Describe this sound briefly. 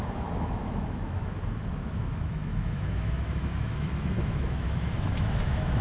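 Car driving along, heard from inside the cabin.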